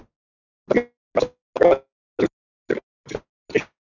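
A man's voice coming through a video call in short clipped fragments, about two a second with silence between them, too broken to make out words: the call's audio is breaking up.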